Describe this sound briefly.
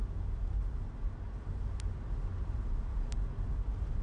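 Car driving steadily on a tarmac road: a continuous low engine and tyre rumble.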